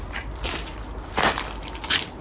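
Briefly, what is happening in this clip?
Footsteps crunching and crackling over broken plaster and debris on the floor, with a few sharper cracks.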